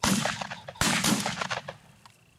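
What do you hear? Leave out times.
A bird calls in a quick run of repeated clucking notes.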